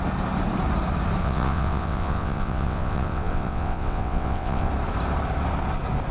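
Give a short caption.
Yamaha R15 V3's single-cylinder engine running steadily as the bike rides along, with rushing wind noise on the camera microphone.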